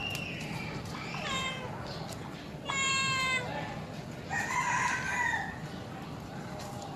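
Cats meowing about four times, with calls from about half a second to over a second long; the two loudest come about halfway through.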